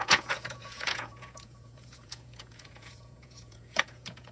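Soft brush sweeping loose foil off a small foiled paper die-cut heart: a quick series of scratchy rustling strokes in the first second or so, then quiet apart from a single light tap near the end.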